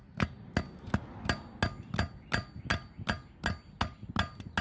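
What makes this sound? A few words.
mallet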